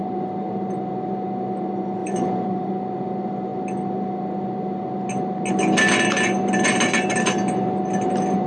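Powder being tipped off a folded sheet of paper into a glass test tube, as sulfur and iron powders are combined. Grains patter and tick against the glass, with a few faint ticks at first and a dense crackling run from about five and a half to seven seconds in.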